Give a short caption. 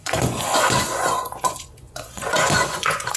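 A spoon stirring and scraping chunks of beef, tomato and whole spices around a pot. A few light knocks of the utensil against the pot follow.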